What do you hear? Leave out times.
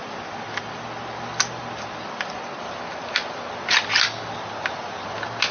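Irregular metallic clicks and clacks of an FK BRNO PSD pistol being reassembled by hand with its 7.5 FK barrel and slide.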